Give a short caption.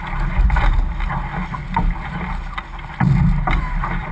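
Water rushing and splashing along an outrigger canoe's hull as the crew paddles, with a low rumble throughout and irregular louder surges.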